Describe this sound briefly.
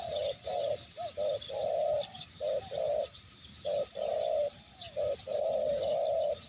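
Spotted doves cooing in long runs of short, repeated coos.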